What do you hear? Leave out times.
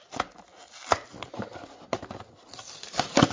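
Hands handling and prying open a clear plastic blister pack on a cardboard backing card: scattered clicks and crinkling of stiff plastic and card.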